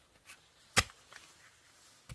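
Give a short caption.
A small hoe blade chopping and scraping into hard-packed dirt to dig a small hole.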